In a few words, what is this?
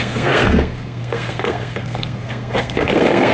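cardboard box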